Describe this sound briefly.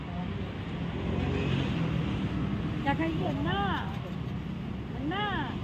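Steady rumble of road traffic.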